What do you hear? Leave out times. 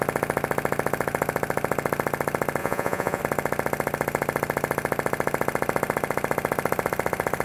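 PM Research Solar Engine #3, a flame-licker (vacuum) model engine, running steadily with a rapid, even clatter of its piston and valve on every stroke. It is still warming up and not yet at its full speed.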